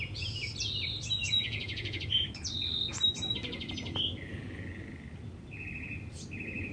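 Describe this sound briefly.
Songbirds chirping and trilling in quick, varied phrases, some in fast runs of repeated notes, over a steady low hum.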